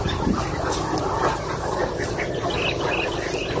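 A large flock of domestic ducks (itik) calling faintly and steadily, with wind rumbling on the microphone.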